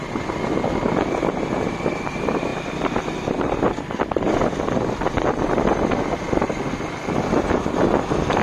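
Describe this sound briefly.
Motorcycle running at cruising speed on an open road, heard from the rider's position, with heavy wind buffeting the microphone.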